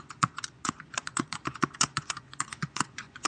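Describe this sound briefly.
Typing on a computer keyboard.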